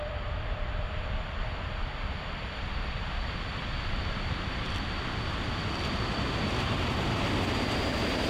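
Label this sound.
train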